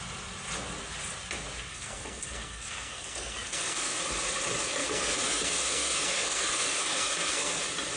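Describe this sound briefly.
Food sizzling as it fries in a pan on a gas hob, stirred with a wooden spoon.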